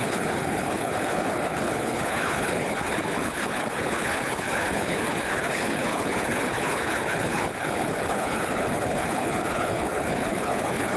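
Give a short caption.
Onboard sound of a Skyhunter 1.8m RC plane in flight: a steady, loud rush of wind over the camera mixed with the drone of its motor and propeller.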